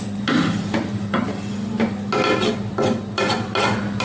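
Wooden spatula stirring a thick cream-based chicken curry in a non-stick kadai: repeated scrapes and soft knocks against the pan, about two a second.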